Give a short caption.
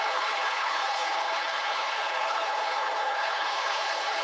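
The lead locomotive's air horn of an approaching loaded coal train, sounding a chord of several notes in a series of long blasts.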